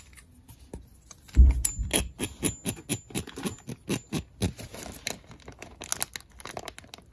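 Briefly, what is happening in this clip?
A clear plastic packaging bag is crinkled and crackled by hand, with rapid fingernail taps and clicks on a small plastic device and a few soft thumps of handling.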